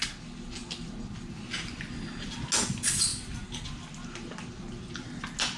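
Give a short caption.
Eating sounds at a seafood boil.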